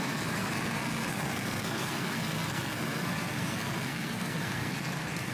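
Hydroseeding machine's engine running steadily, a low, even hum.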